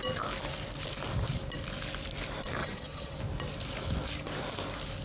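Hands squeezing and kneading crumbly flour-and-smen dough in a glass bowl, a faint soft squishing and rubbing, with a few light clicks scattered through it.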